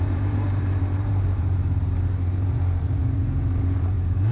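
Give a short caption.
Snowmobile engine running under way.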